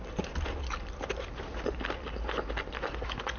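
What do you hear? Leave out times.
A person's close-miked eating sounds played at double speed: a dense run of wet chewing, lip smacks and clicks from eating rice and meat by hand.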